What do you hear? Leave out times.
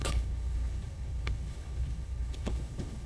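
Sliding glass doors of a Mettler AE200 analytical balance's draft shield slid open and shut several times, each slide a short rasping swish ending in a sharp click, with a few lone clicks in between, over a steady low hum.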